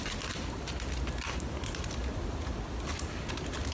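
Aluminium foil crinkling faintly as hands squeeze and shape it: scattered small crackles at irregular intervals, the clearest a little under one and a half seconds in.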